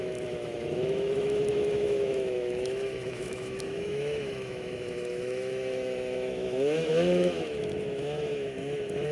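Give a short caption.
Snowmobile engine running while pulling through deep powder.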